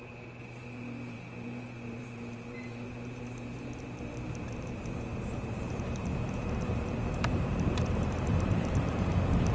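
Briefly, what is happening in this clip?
General Electric W-26 window box fan's shaded-pole motor starting up on medium speed: the blades spin up gradually.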